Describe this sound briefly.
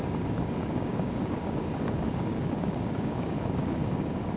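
Microlight trike in level cruise: its engine and pusher propeller drone steadily under rushing airflow on the wing-mounted camera, with no change in power.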